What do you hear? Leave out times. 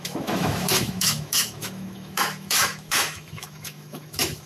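Metal turner knocking and scraping against a wok while stirring leaves in coconut milk, in sharp, irregular clanks.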